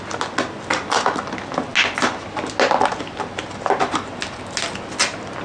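Clear plastic lid of a tiramisu dessert cup being pried off by hand: an irregular series of sharp plastic crackles and clicks.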